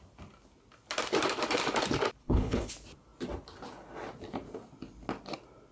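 Handling noises in a small room: about a second and a half of dense rustling, a dull thump, then scattered light clicks and knocks.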